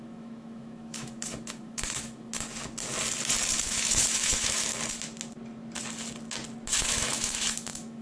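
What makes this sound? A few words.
welding arc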